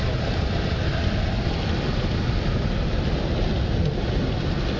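Steady low rumble and hiss of a 2008 Chevrolet Silverado pickup driving on a snow-covered road, heard from inside the cab: engine, tyre and road noise.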